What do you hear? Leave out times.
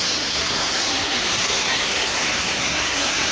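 Steady, even rushing of water from a waterfall.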